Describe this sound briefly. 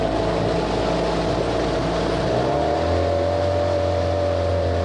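Tadpole outboard motor (a Chinese copy of the Yamaha 9.9/15) running in a test tank, its propeller churning the water.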